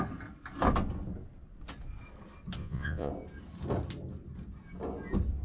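Portable sheet-metal brake bending a strip of sheet metal to a 90-degree angle: several sharp metal clunks from the brake's clamp and bending leaf, with scraping and rattling between them.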